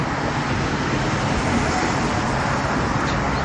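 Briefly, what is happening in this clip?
Steady rush of road traffic mixed with the low hum of a Kinki Sharyo P3010 light-rail train standing at the platform.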